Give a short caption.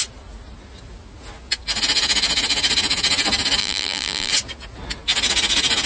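A metal turning-tool blade being honed by hand.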